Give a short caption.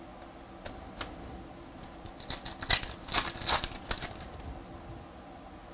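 Shiny foil wrapper of a 2018 Donruss Optic baseball card pack being torn open by hand: faint crinkling with a couple of light clicks.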